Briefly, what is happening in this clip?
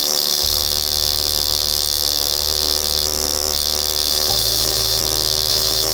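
Pneumatic hand-engraving graver buzzing steadily as it cuts into stainless steel, its pitch stepping up and down as the speed changes.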